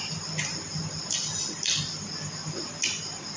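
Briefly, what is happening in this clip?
Close-up eating sounds: irregular wet clicks and squelches as fingers mix rice with mutton curry on a plate, along with chewing, over a low steady hum.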